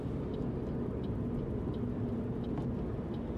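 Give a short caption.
Steady engine and tyre-on-tarmac road noise heard inside a car's cabin as it drives at speed on a dual carriageway, a low, even rumble with a faint steady hum.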